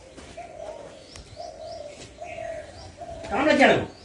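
A dove cooing in a run of low, even notes, with a few faint high bird chirps. A short, louder voice cuts in near the end.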